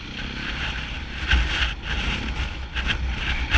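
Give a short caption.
KTM enduro motorcycle's engine running under the rider on a rough dirt track, the revs rising and falling.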